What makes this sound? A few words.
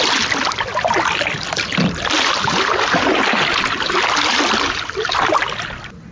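kayak paddle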